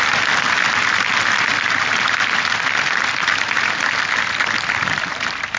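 Large crowd applauding, a dense patter of many hands clapping that fades away over the last couple of seconds.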